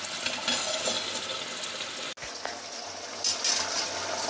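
Chicken curry boiling in a pot on the stove, a steady bubbling and sizzling as it finishes cooking with the oil risen to the top. A brief gap breaks it a little past halfway.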